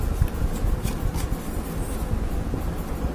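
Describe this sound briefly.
Black plastic two-piece 360° phone case being handled and fitted together by hand: plastic rubbing against plastic and fingers, with scattered small clicks.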